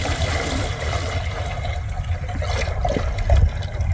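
Water pouring and splashing from a plastic jug, trailing off after about three seconds, with a thump shortly after.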